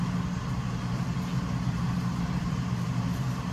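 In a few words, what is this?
hum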